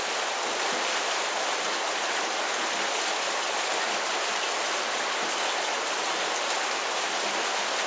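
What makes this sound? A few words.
water wheel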